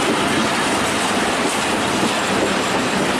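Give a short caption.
A Bangladesh Railway broad-gauge passenger train running past close by: the steady rolling noise of coach wheels on the rails.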